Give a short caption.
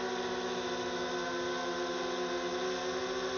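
XHover 230 mini quadcopter's motors and propellers whining steadily, heard up close through its onboard camera.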